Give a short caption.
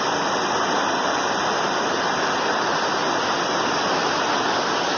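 Steady rushing water noise, as from a sea or waterfall ambience track, at one even level with no rise and fall of breaking waves.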